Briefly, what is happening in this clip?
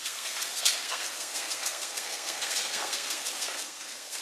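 Lego 12V electric train running around its track: the steady whir of the motor and the rattle of plastic wheels over the rails, with a few sharper clicks here and there.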